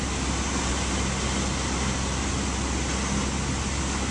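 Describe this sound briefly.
Cessna 152's four-cylinder Lycoming O-235 engine and propeller running steadily in flight, heard from inside the small cockpit as a loud even drone with a low hum.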